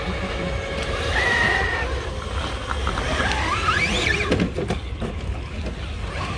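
Electric motors and gear drivetrains of radio-controlled scale crawler trucks whining as they crawl up a muddy slope. A high whine comes about one and a half seconds in, then a whine that rises and falls in pitch as the throttle is worked, followed by a few clicks.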